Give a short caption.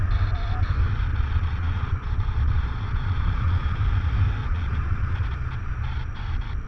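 Wind rushing over the camera microphone of a paraglider in flight: a steady low buffeting rumble with a hiss above it, swelling and easing a little.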